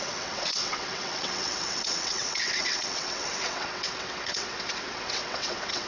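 Small metal clicks and ticks of stainless steel battery-tube parts being handled and screwed together, with one sharp click about half a second in and a faint rasp of threads turning in the middle.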